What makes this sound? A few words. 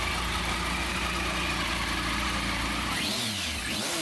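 motorcycle engine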